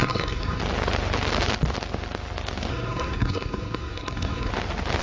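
Film-countdown leader sound: scattered faint crackles and pops like old film running, then one short, sharp beep near the end.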